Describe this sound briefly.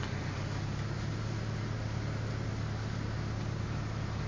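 A steady low hum with a constant hiss, unchanging throughout.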